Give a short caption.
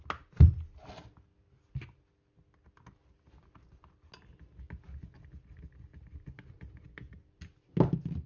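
Plastic clicks, taps and knocks as a Bosch GSB 18V-55 cordless drill's housing halves are fitted back together and screwed up by hand, with a few louder thunks as the tool is handled and set down.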